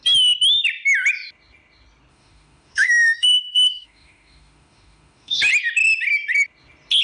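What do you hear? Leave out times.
Orange-headed thrush (anis merah) singing.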